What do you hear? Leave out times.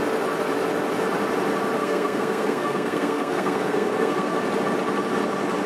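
Royal 333 carton folder-gluer running at speed, its belts and rollers carrying carton blanks through: a steady mechanical whir with a constant hum.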